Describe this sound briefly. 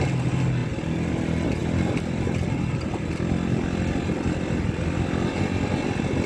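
Mondial 150 KT motorcycle's single-cylinder four-stroke engine running under way at moderate revs, the pitch rising and falling a little as the throttle changes.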